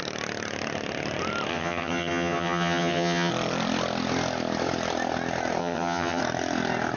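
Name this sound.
boat engine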